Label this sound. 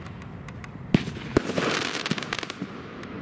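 fireworks cake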